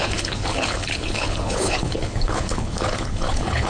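Close-up eating sounds: two people chewing and biting food, with many small wet mouth clicks and crunches.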